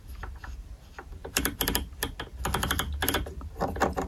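Large rotary knob of a Cambridge Audio Evo 150 streaming amplifier being turned, giving a run of faint clicks as it steps through its positions: sparse at first, then quicker clusters from about one and a half seconds in.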